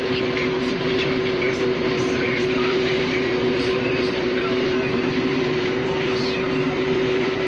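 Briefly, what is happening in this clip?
Case IH 1620 Axial-Flow combine harvesting corn under load, heard from inside the cab: a steady drone of the diesel engine and threshing machinery with a constant whine. A running crackle comes from stalks being snapped and pulled in through the corn header.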